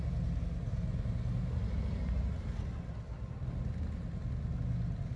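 Harley-Davidson Ultra Classic touring motorcycle's V-twin engine running steadily at low speed as the bike rolls slowly.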